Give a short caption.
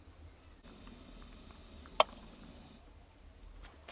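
Camp cookware and utensils being handled.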